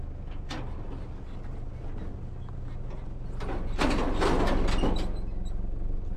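Vehicle engine running with a steady low hum, a few sharp clicks, and a loud burst of noise about four seconds in that lasts just over a second.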